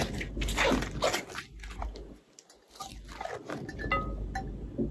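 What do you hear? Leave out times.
Tough outer bracts of a banana blossom being peeled and snapped off by hand.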